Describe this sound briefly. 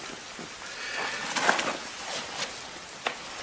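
A hand rummaging in a black bag: cloth and leather rustling with several small clicks and knocks.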